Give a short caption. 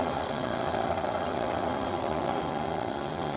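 Drill press running steadily with a small twist bit boring a pilot hole through steel flat bar, a steady motor hum with the cutting noise over it.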